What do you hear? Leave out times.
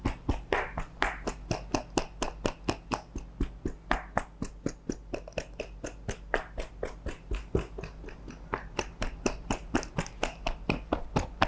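Scalp massager brushes scrubbing over hair and skin.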